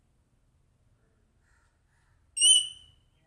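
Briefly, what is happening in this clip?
A caged rose-ringed parakeet whistling.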